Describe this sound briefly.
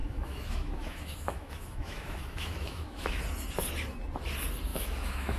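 Footsteps of a person walking down stone steps and on across paving.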